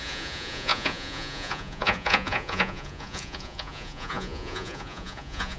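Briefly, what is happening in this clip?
Hands handling a Peugeot 307's plastic rear light cluster as it is seated against the bodywork.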